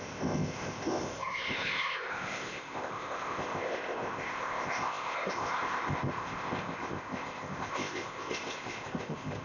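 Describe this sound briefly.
Passenger train running, heard from inside a carriage at a barred open window: steady rumble and rushing air, with the clickety-clack of wheels over rail joints.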